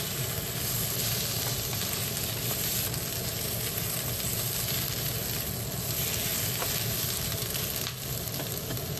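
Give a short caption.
Food sizzling in an iron frying pan, stirred with a wooden spatula, with a few light taps.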